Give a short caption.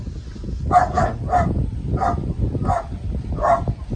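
A dog barking repeatedly, about nine short barks.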